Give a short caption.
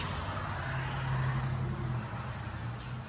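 A road vehicle's engine running nearby, a steady low hum that shifts in pitch over general traffic noise, with a few light clicks.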